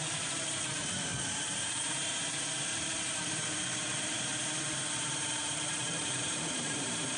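Bored-up underbone drag-bike engine held at high revs at the start line, a loud steady buzz whose pitch wavers slightly.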